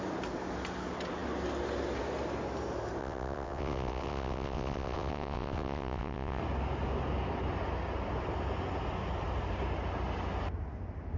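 A KTX train passing along the coastal railway: a steady rumble comes in suddenly about three and a half seconds in and cuts off near the end. Before it there is only outdoor ambience.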